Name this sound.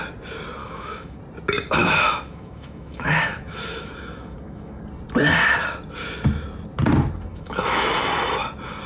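human breathing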